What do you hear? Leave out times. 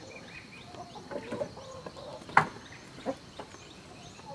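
Chickens clucking, over a steady high insect drone.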